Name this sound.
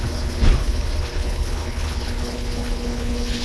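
hum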